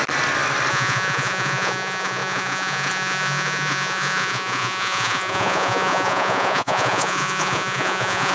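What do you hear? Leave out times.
Snowmobile engine running under way through snow with a steady hum that swells and eases with the throttle, and louder stretches of rushing noise as it speeds up.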